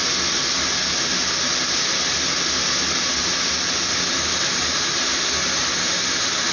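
Chopped onions frying in hot oil in a stainless steel pot: a steady sizzling hiss.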